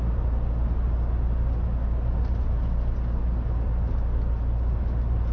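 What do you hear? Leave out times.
MAN TGX 18.440 truck on the move: its diesel engine and the road noise make a steady low drone that doesn't rise or fall.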